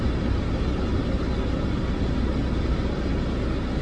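Steady low rumble inside a car's cabin while the car sits stopped with its engine idling.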